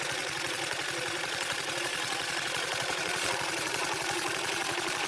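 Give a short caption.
Engine of a farm plowing machine running steadily with a chugging note.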